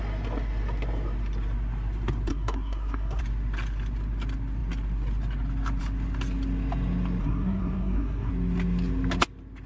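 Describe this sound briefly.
Car cabin noise: a steady low road and engine rumble with scattered light clicks and knocks.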